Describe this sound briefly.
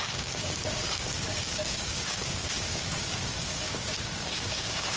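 Takoyaki batter sizzling on a takoyaki plate, a steady crackling hiss. Irregular light scrapes and taps come from a pick turning the balls in their wells.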